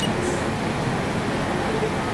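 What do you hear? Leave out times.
Steady background hum and hiss of room noise.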